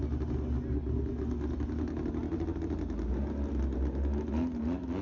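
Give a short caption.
A car engine running loud and steady close by.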